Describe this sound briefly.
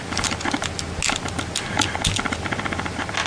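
Light scattered clicks and taps of small metal parts of a vape mod's button assembly being handled and screwed together with a precision screwdriver.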